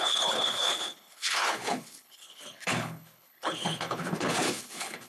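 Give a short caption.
Hard objects being handled and set down.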